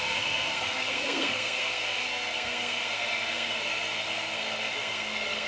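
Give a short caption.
CNC router surfacing an MDF spoilboard: the spindle runs at a steady high whine over the hiss of dust extraction through the brush dust shoe.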